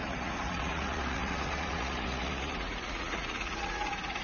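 Diesel engine of an earth-moving loader running steadily under a broad hiss; the low engine hum drops away about three seconds in.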